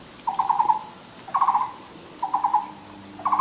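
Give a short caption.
Taiwan barbet calling.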